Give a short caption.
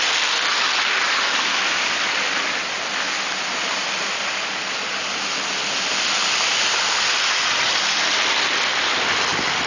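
Cars driving slowly through a flooded street, their tyres churning and splashing through standing water in a steady rushing hiss.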